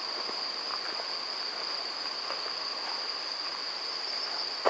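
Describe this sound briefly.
Crickets singing in a meadow: a steady, high, unbroken trill.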